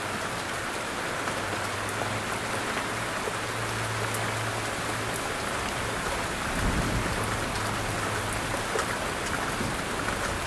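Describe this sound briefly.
Steady rain sound, an even hiss of rain falling on a surface.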